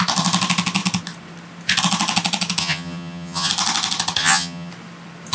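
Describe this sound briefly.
A chiropractor's handheld electric tapping instrument pecking against the lower-back muscles over a tight muscle knot.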